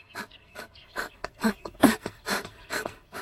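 A person running: short rhythmic sounds of steps or breathing, about two and a half a second, growing louder toward the middle as the runner comes closer.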